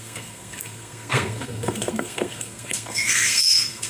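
Small handling noises of paper number slips being picked up over a plastic tub: light rustling and a few soft taps, with a sharp click near the end.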